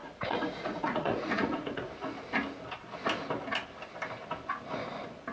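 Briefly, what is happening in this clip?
Scattered light clicks and small knocks of parts being handled as the work table is fitted to a Ryobi benchtop belt and disc sander, with no motor running.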